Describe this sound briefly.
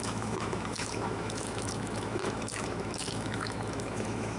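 Close-up eating sounds: a person chewing a mouthful of food, with frequent sharp wet mouth clicks and occasional crunches, over a steady low hum.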